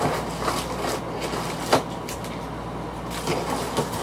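Scattered light clicks and knocks, about six in four seconds, the sharpest about two seconds in.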